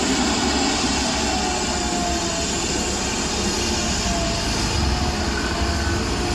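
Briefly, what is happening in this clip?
JCB 3DX backhoe loader's diesel engine running under load.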